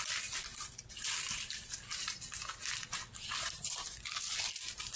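Small plastic bags of diamond painting drills crinkling and rustling in irregular short bursts as they are handled and gathered into a pile.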